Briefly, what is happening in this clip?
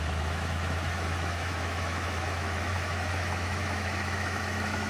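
Mitsubishi BD2F bulldozer's diesel engine running steadily, with a strong deep hum and a broad mechanical noise over it.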